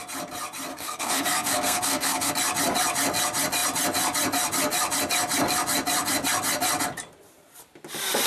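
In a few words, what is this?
hacksaw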